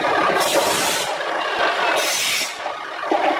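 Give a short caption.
Abrasive cut-off saw cutting steel box tubing, its wheel grinding through the metal over a steady motor whine.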